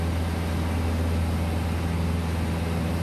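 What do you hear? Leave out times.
Cessna 152's four-cylinder Lycoming O-235 engine and propeller heard from inside the cockpit, a steady loud drone during a low pass over the runway.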